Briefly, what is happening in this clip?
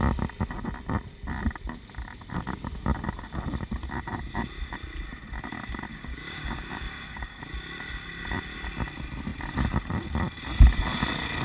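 Dirt bike engines running.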